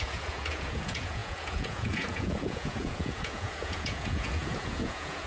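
Wind buffeting the microphone while riding a bicycle, a steady low rumble with scattered short clicks, and a brief dropout about a quarter of half a second in.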